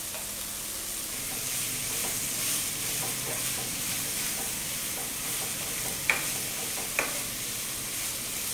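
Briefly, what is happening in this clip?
Chopped green gram plant leaves and stems sizzling in hot oil in a frying pan while being stirred with a spatula.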